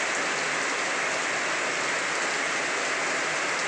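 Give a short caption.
Heavy rain falling steadily, splashing on wet paving and puddles.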